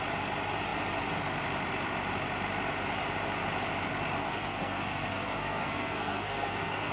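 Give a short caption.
Massey Ferguson 265 tractor's diesel engine running steadily under load while it drives a wheat thresher, mixed with the thresher's steady mechanical rush.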